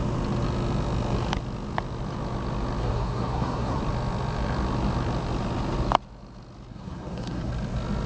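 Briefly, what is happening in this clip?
The painting robot's small hobby servo motors buzz and whine steadily as they move the brush over the paper, under a constant hum.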